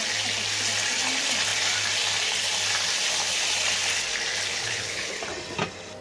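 Pieces of boal catfish frying in mustard oil in a kadai: a loud, steady sizzle. About five and a half seconds in, a glass lid is set on the pan with a short knock, and the sizzle then goes quieter and muffled.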